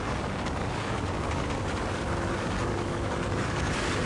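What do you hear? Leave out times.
Steady rush of wind on the microphone and road noise from a motorcycle riding in traffic, with a faint engine tone underneath.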